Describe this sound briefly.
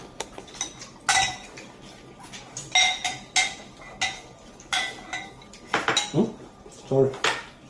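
Eating utensils clinking and knocking against dishes and bowls at a meal, in irregular sharp clinks with a short ring. There are brief bits of voices in between.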